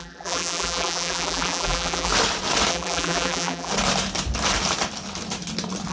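Large clear plastic bag crinkling as hands rummage through the small plastic packets of diamond painting drills inside it. It starts about half a second in, is loudest at first, then goes on in irregular, softer rustles.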